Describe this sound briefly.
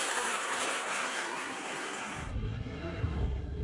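Turbocharged LS V8 in a Mazda RX-7 under hard acceleration on a runway drag pass, its note climbing steadily in pitch.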